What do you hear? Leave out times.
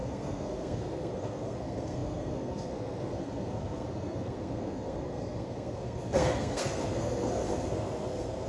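Steady rumble and hum inside an Alstom Metropolis C751C metro car as it draws into a station and stands there.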